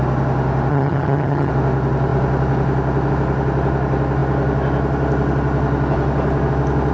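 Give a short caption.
Running sound heard inside a KiHa 110 series diesel railcar.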